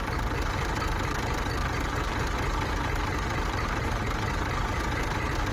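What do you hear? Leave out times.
Tractor engine running steadily.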